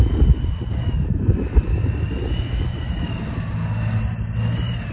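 Steady engine drone with a thin high whine that drifts in pitch, over a ragged low rumble of wind on the microphone.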